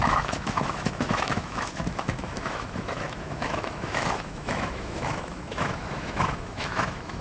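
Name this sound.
horse hooves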